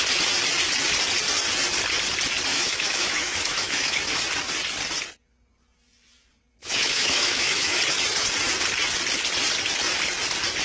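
Homemade soda-bottle airsoft machine gun firing on compressed air from an air-compressor blowgun: a loud, continuous blast of air and pellets streaming out at the target. It fires in two long bursts of about five seconds each, with a pause of about a second and a half between them.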